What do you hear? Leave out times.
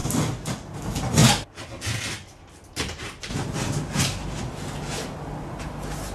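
A large cardboard shipping box being handled and opened: scattered knocks, scrapes and rustling of cardboard.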